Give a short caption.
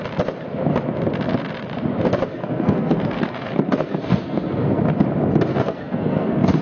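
Fireworks and firecrackers going off in great numbers at once: a continuous din of overlapping bangs, pops and crackling with no pause.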